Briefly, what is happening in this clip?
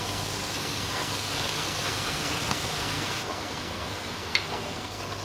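Restaurant clatter.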